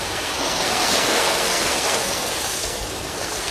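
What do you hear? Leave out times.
Storm surf on the Black Sea breaking over a concrete slipway.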